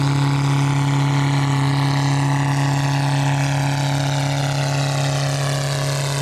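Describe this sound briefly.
International Harvester TD-7C crawler dozer's diesel engine running steadily while the dozer drives.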